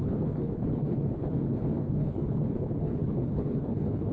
Ovada, Woodins Way, Oxford - sound installation
sound installation by Zimoun, during audiograft festival, Oxford
(Sony PCM D50, OKM2)
Oxfordshire, UK, 12 March 2014